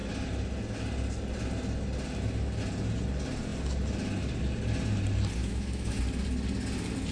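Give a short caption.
Steady low rumble with a faint hiss over it.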